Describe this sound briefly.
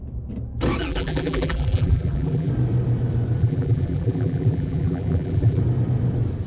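Toyota 4Runner's engine started and idling steadily.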